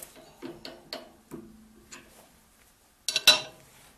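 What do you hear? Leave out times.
Clicking and metallic rattling of a drill press chuck being worked by hand to change the drill bit, in uneven bursts with pauses.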